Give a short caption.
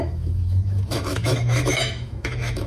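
Serrated table knife sawing through a rolled omelette, the blade scraping and clicking against a ceramic plate in a series of short strokes, with light taps of a fork.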